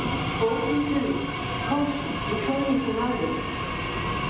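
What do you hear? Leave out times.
Bombardier Talent 2 (DB Class 442) electric multiple unit pulling out of an underground platform, its electric drive giving a steady whine over the running noise, which carries in the tunnel station.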